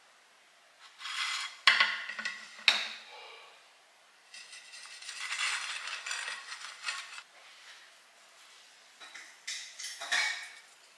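Kitchen utensils clinking and scraping against dishes. Two sharp clinks come about two and three seconds in, then a few seconds of scraping, then more clatter near the end.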